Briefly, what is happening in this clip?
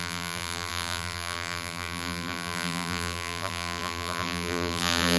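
Pieces of quail frying in hot oil in a pan: a steady sizzle with a few light clicks.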